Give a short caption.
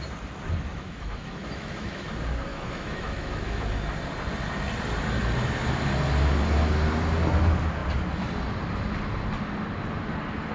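Street traffic with a large vehicle passing close by.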